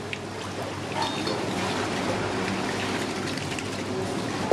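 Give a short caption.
Water sloshing and splashing in an aluminium basin as raw trumpet conch meat is scrubbed by hand with salt.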